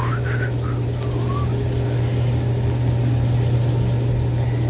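A steady low hum, with a few faint, short squeaky glides in the first second and a half.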